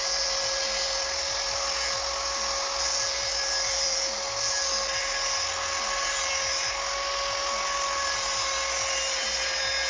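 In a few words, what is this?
angle grinder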